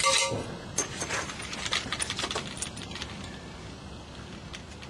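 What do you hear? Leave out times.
Electric power drill drilling holes in an aluminium drink can.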